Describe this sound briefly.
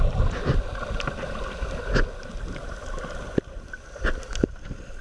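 Muffled underwater rumbling and gurgling of water moving around a submerged camera.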